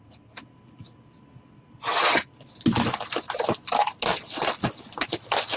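Plastic wrapper of a Panini Hoops basketball card pack being torn open and crinkled by hand: one rip about one and a half seconds in, then a quick run of crackling tears and crinkles.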